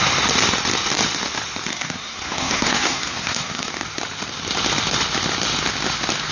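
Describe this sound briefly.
Ground fountain fireworks spraying sparks: a steady hiss full of rapid, irregular crackling pops.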